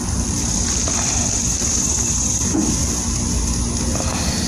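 Raw pork chops and boudin sausage sizzling on a hot charcoal grill grate: a steady high hiss with faint crackles, swelling for a couple of seconds as the sausage links are laid on.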